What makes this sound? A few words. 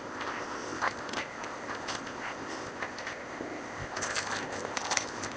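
footsteps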